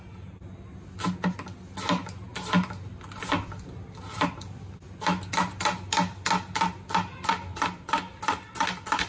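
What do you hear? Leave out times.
Knife chopping crisp vegetables (green bell pepper, cucumber) on a plastic cutting board: quick runs of sharp taps of the blade striking the board, with short pauses between runs.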